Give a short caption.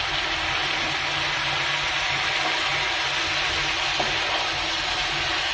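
Soaked mung dal, potatoes and fish frying in oil in a wok, sizzling steadily as a wooden spatula stirs and scrapes through the mixture.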